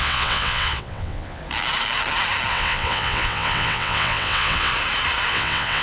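Twin Suzuki outboard motors running with a steady low hum, under a hiss of wind and water. The hiss drops out briefly about half a second in.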